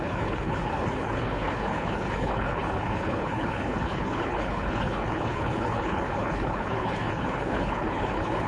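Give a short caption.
XPT diesel power car running steadily while stationary.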